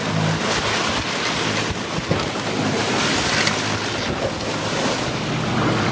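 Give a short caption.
Sailing yacht pounding through rough seas: waves break and white water rushes along the hull, with wind buffeting the microphone.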